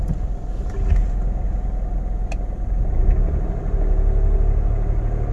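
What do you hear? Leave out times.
Kia Morning's gasoline engine idling, heard from inside the cabin.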